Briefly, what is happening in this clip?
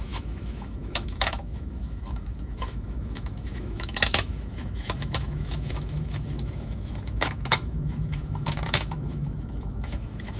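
Articulated 3D-printed PLA+ dragon being flexed and twisted by hand, its many jointed plastic segments clicking and rattling against each other in irregular clusters of sharp clicks.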